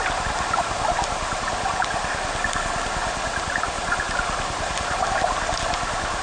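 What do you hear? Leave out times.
Flowing creek water heard underwater: a steady, muffled rush with a low rumble and scattered faint ticks and crackles from the turbulent current and bubbles.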